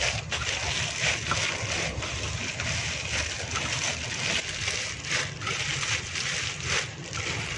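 Hands squeezing and kneading a wet, mashed tofu dough, soft irregular squishing over a steady background hiss.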